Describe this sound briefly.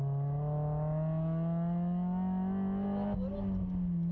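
Mazda Miata's four-cylinder engine, heard from inside the car during an autocross run, its revs climbing and dropping over and over as it accelerates between cones and lifts for turns.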